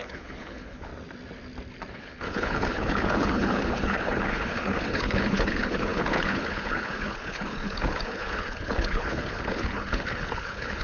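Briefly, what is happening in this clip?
YT Decoy MX electric mountain bike ridden over loose, rocky dirt singletrack: tyres crunching on gravel, with many short rattles and knocks as it rolls over bumps.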